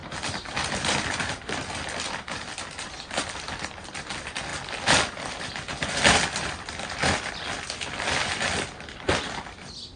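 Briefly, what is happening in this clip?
Rustling and crinkling as potted plants and gardening things are handled.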